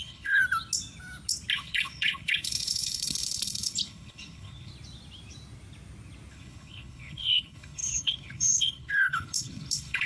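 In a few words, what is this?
bird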